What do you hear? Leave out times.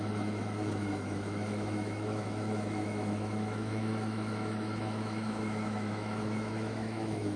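A few sharp clicks.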